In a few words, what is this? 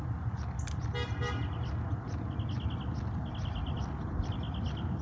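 car horn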